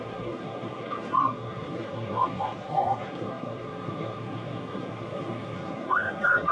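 A person whistling a short tune: a few scattered notes, then near the end a quick upward note followed by a run of descending notes, the loudest part. A steady background hum runs underneath.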